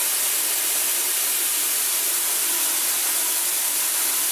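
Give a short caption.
Water running from a hose into a plastic bucket in a utility sink, a steady hiss.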